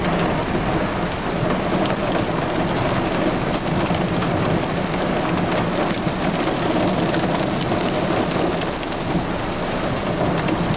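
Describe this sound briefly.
Heavy rain pouring steadily in a dense, even hiss.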